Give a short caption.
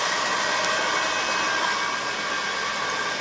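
Kubota ER470 combine harvester running while it cuts rice, its engine and threshing machinery giving a steady mechanical hum.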